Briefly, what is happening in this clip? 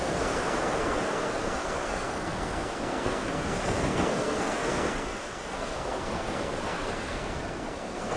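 Ocean surf breaking and washing up a sandy beach close by.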